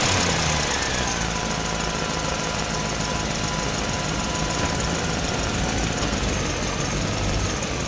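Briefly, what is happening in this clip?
A steady engine-like running sound: a low rumble with a thin whine above it that slowly rises and falls in pitch.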